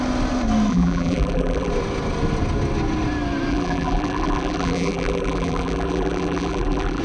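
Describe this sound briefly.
RC4WD Trail Finder 2 scale RC truck's electric motor and gear drive whining as it drives, picked up by a camera on its roof.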